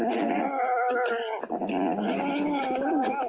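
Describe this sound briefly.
A run of wavering animal cries, nearly unbroken.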